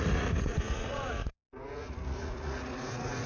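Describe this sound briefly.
Motorcycle engine running as the bike is ridden, with wind noise on the helmet-mounted microphone.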